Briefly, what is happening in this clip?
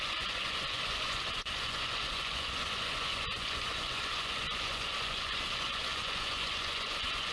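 Steady rain falling, a continuous even hiss with a few faint clicks scattered through it.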